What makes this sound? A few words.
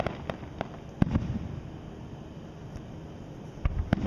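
fireworks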